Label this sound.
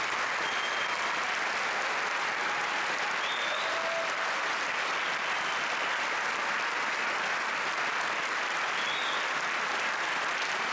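applause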